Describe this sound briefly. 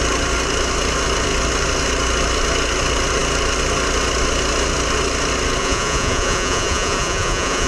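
A small off-road vehicle engine running at a steady, even speed, with ride noise underneath.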